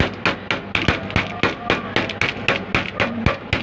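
Wooden rolling pin pounding sealed packets of Skyflakes crackers on a stone tabletop, crushing the crackers inside. Sharp, rapid knocks at a steady pace of about four a second.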